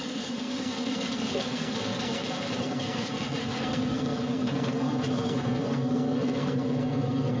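Vega-C rocket's P120C solid-fuel first-stage motor firing during liftoff and climb-out: a steady, dense noise with a low hum in it that slowly grows louder.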